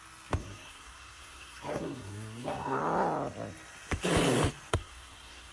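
Serval growling: a low throaty call about one and a half seconds in, followed by a short harsh, hissy burst, with a few sharp clicks, and another call beginning near the end.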